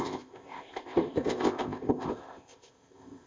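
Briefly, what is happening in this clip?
A shoe box being put together by hand.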